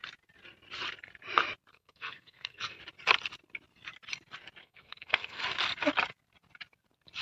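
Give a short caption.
Footsteps crunching through dry fallen leaves on a woodland path, an uneven run of faint crackling steps.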